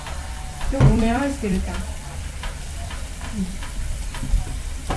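Chicken, sausages and zucchini sizzling on an electric hot plate, a steady frying hiss. A brief vocal sound about a second in.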